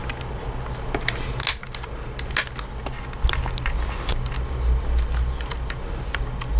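Clear plastic blister pack crinkling and clicking as it is pried open by hand, with two sharper snaps about a second apart, near one and a half and two and a half seconds in.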